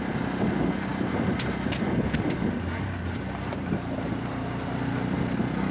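Auto-rickshaw's small engine running at road speed, heard from inside the open cab with road and wind noise. A few sharp clicks come about one and a half to three and a half seconds in.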